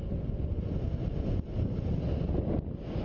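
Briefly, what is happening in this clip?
Wind rushing over the microphone during paraglider flight: a loud, low rumbling noise that swells and eases in gusts.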